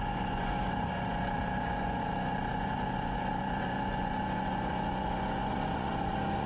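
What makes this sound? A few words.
race car engine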